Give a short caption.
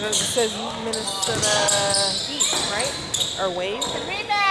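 Basketball game in an echoing gym: the ball bouncing on the hardwood floor, with indistinct voices of players and onlookers calling out, and a few short high squeaks.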